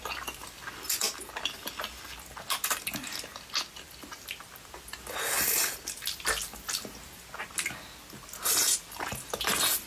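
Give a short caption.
Close-miked eating sounds: wet slurps and sucking as a sheet of melted cheese and spicy noodles is drawn into the mouth.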